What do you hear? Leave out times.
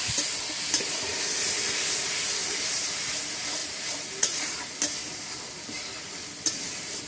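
Curry masala sizzling as it fries in oil in a steel kadai, stirred with a metal spatula that scrapes and clinks against the pan several times.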